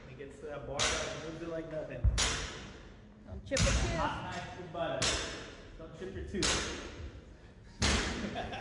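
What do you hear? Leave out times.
Loaded barbell touching down on a rubber gym floor at each rep of barbell high pulls.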